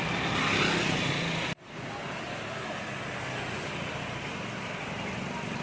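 Battered chicken pieces deep-frying in a wok of hot oil: steady sizzling and bubbling over a low hum. The sound drops out sharply for a moment about one and a half seconds in, then carries on.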